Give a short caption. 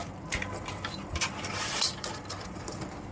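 Hand weaving with PE plastic rattan: irregular clicks, rustles and scrapes as the strands are pulled through and pressed into place.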